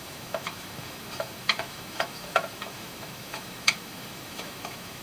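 A few faint, irregular small clicks of a screwdriver turning the thermostat adjustment screw of an electric iron. The screw is being tightened to cure overheating.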